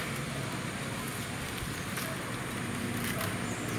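Light clicks and rustles of split bamboo strips being woven by hand, over a steady low hum of distant road traffic.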